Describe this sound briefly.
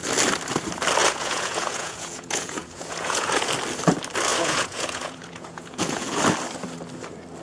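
Crumpled newspaper packing being pulled out of a cardboard box, rustling and crinkling on and off.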